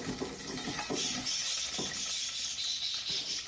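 Chopped onion sizzling in hot oil in a steel saucepan as it is scraped in from a bowl, with a slotted spoon knocking against the bowl a few times and a sharper knock near the end.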